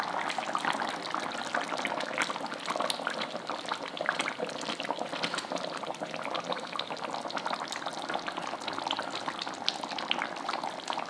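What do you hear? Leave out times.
Thick fish curry simmering in a pot, a steady dense bubbling with many small pops.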